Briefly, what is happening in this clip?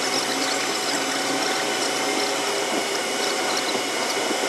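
A car driving along a highway, heard from a dashcam inside the cabin: steady engine and tyre noise with a whine.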